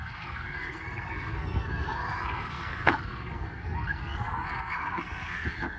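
Traxxas Slash RC trucks running around a dirt track, their motors' pitch rising and falling with the throttle, over a steady low rumble. A sharp knock about two and a half seconds in.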